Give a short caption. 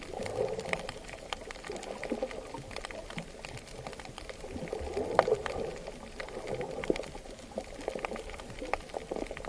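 Muffled underwater water noise heard through an action camera's waterproof housing.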